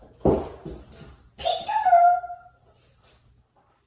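A thump, then about a second later a short high-pitched whining cry that falls slightly in pitch.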